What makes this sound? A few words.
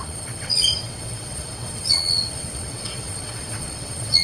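gull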